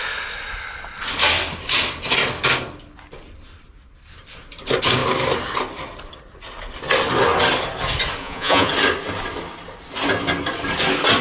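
Truck-mounted hydraulic loader crane at work: several bursts of hissing and clattering, each a second or two long, over a steady low engine hum.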